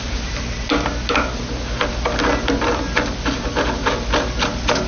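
Light metallic ticks, about four a second, as the new knurled handle is turned by hand into the locking nut of a quick-change tool post on a mini metal lathe.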